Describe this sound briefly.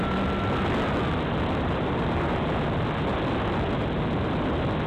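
Model aircraft's motor and propeller heard from a camera on board, buried in heavy wind rush on the microphone; loud and steady.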